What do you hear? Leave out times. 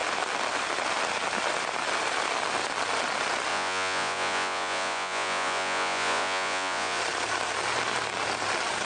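Steady rain falling on mud and foliage, an even hiss.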